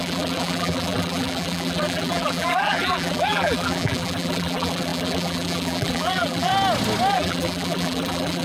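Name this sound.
football match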